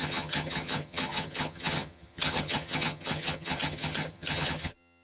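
Typewriter keys typing in a quick, uneven run of clicks, with a short pause about halfway through; the typing stops shortly before the end.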